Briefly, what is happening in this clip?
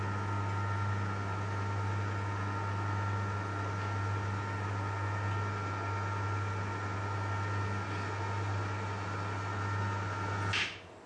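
Electric motor of a motorised pleated orangery roof blind running with a steady hum as the fabric draws across the roof lantern.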